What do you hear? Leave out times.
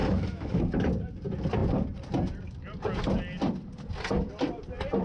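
The stripped, rusted body shell of a 1983 Toyota Tercel wagon being rolled over onto its side by hand.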